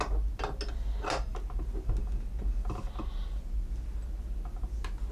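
Scattered metal clicks and taps of a wrench on a fitting of a pancake air compressor as it is tightened, irregularly spaced, the loudest about a second in.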